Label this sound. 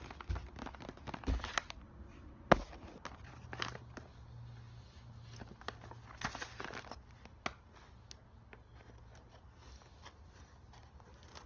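paper bag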